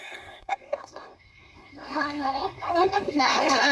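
A group of people's voices calling out over one another, starting about two seconds in after a quieter moment and growing louder toward the end.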